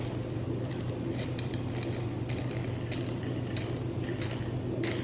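Two people chugging beer straight from glass bottles: faint scattered gulps and glugs over a steady low hum.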